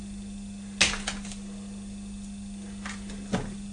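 A hand tool being picked up and handled on a workbench: one sharp click about half a second in and a softer knock near the end, over a steady low hum.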